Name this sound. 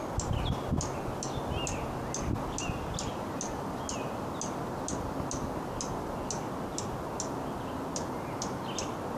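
junco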